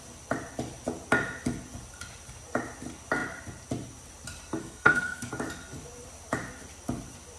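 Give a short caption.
Wooden pestle pounding in a mortar, grinding chili-paste ingredients for a tomato chili dip.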